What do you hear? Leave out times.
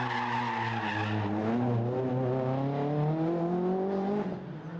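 Rally cars at full throttle one after another, among them a Ford Escort Mk2, a Renault Clio and a BMW E30 3 Series. Each engine's pitch climbs hard, drops back at every gear change and falls away as the car passes. Tyres skid at times.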